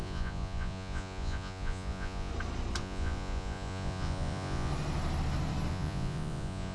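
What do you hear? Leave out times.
Semi-truck diesel engine and cab noise heard from inside the cab while the truck drives slowly, the low engine note rising and falling a few times.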